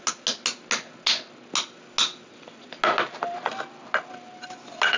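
Sharp taps on a plastic jar of loose setting powder, about a dozen in an uneven rhythm, as it is tapped to get powder out. In the second half a faint steady tone sounds under the taps.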